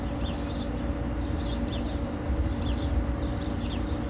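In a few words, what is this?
bird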